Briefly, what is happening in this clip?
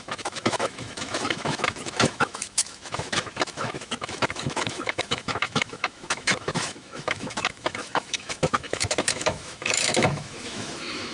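Ratchet wrench with a 14 mm socket clicking in repeated bursts as it backs out a stiff anti-roll bar bushing bracket bolt, with metal clinks of the socket and tools in between.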